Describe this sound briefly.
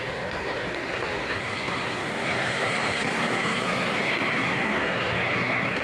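HO-scale model train, a BNSF diesel locomotive model pulling freight cars, running on the layout track: a steady whirring rattle of the motor and wheels on the rails.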